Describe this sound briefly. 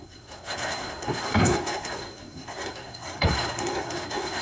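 Kitchen work sounds: a handful of separate knocks and clatters of utensils and wood on a counter.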